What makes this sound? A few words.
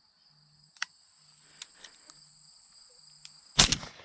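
shotgun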